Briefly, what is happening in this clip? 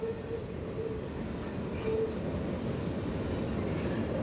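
Wheeling & Lake Erie freight train rolling by: a steady rumble of steel wheels on rail with clickety-clack over the joints, and a few short, high wheel squeals.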